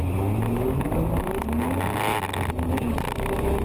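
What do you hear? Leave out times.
Drift car's engine running loud with tyre and wind noise on a door-mounted camera.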